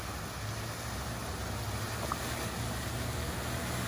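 Outboard motors running steadily at cruising speed, a low drone under the rush of wind and water past the hull.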